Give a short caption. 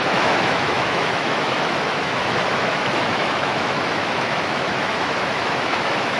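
Fast mountain stream rushing over rocks as close whitewater, a steady unbroken roar.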